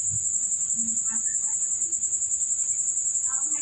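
High-pitched insect trilling, steady with a fast, even pulse, in the background.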